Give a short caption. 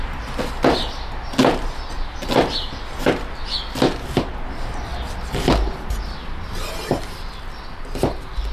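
Large cleaver chopping raw meat on a wooden cutting board: a steady run of knocks on the board.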